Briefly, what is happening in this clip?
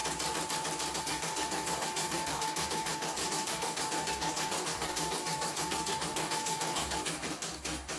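CNY E900 portable embroidery machine stitching a test design, its needle clattering rapidly and evenly, after a repair of a machine that had been completely dead.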